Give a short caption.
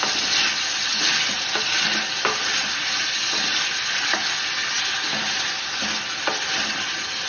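Chicken pieces sizzling as they fry in a pan, with a spatula scraping and clicking against the pan as they are stirred.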